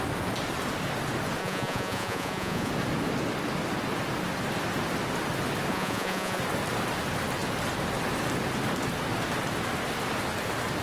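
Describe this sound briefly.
Small hail falling steadily on a concrete patio, lawn and gas grill: a dense, even patter with no let-up.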